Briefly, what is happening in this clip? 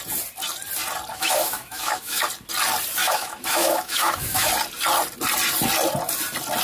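Milk squirting into a steel pail as a cow is hand-milked.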